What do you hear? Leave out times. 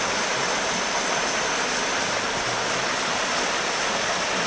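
Rushing water of river rapids, a steady even noise that does not change, with a thin steady high tone above it.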